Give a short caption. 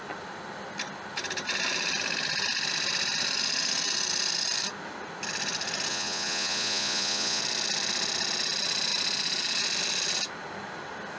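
Bowl gouge making finishing cuts on a spinning acacia bowl on a Laguna 1836 wood lathe.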